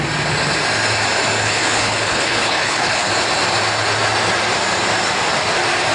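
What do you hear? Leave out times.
H0-scale model trains running on a layout.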